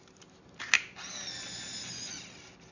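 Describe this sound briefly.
Olympus Mju Zoom Wide 80 compact film camera switching on: a sharp click.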